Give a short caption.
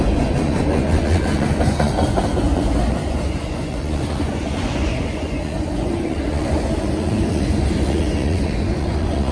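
Freight cars rolling past at close range: a steady heavy rumble of steel wheels on the rails, with clickety-clack over the rail joints and faint wheel squeal.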